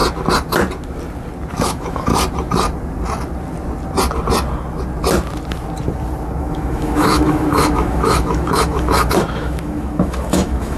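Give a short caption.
Tailoring scissors snipping through two layers of white shirt fabric, cutting out a sleeve: runs of quick short snips with pauses between them, and a few sharper single clicks of the blades closing.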